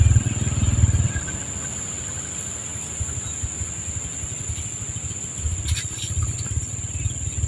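Wind rumbling on the microphone in gusts, loudest at the start and again later, over a steady high insect drone. Near the end a young macaque gives a brief squeal.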